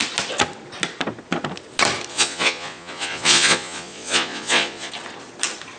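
Irregular clicks and taps of a black iPhone 7 being handled and turned over in the hands, sharpest and densest in the first half and thinning out near the end.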